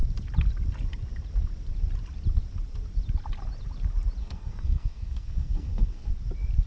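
Canoe under way on a river: a gusty low rumble of wind on the microphone, with faint small splashes and drips of water around the hull.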